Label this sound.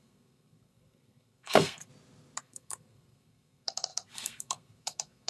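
keyboard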